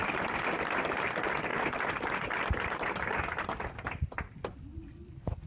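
Audience applauding, the clapping dying away about four seconds in, leaving a few isolated knocks.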